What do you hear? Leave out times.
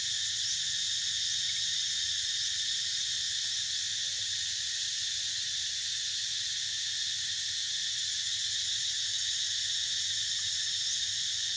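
Dense chorus of forest insects, a steady high-pitched buzzing that holds without a break, over a faint low rumble.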